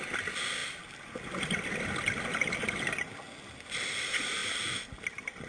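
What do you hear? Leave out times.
Scuba diver breathing through a regulator underwater.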